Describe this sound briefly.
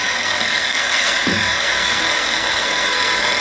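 Small electric ballast pump of a model submarine's watertight cylinder running with a steady whine, pumping the ballast tank dry.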